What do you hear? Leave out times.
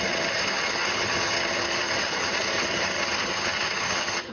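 MIG welding arc running a root bead on a pipe coupon.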